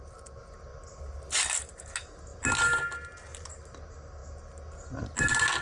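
Broken steel gear-tooth chips and a broken bolt clinking and rattling in a stainless steel bowl as it is handled, with a few sharp clinks that leave the bowl ringing briefly, one about a third of the way in and one near the end.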